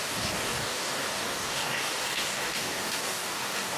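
Steady hiss of outdoor town-square ambience, with a handful of light, sharp clicks in the second half.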